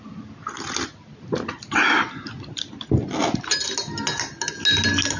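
Two slurping sips of hot tea about a half and one and a half seconds in, then a metal spoon stirring in a ceramic mug, clinking with short ringing ticks that come faster toward the end.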